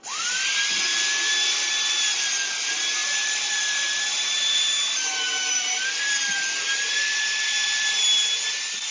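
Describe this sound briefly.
A compact trim router spins up and runs with a steady high whine while routing wood.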